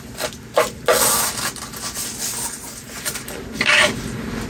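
A ribbon being untied and pulled off a small cardboard gift box: scattered short rustles, scrapes and clicks, with the loudest rustle about three and a half seconds in.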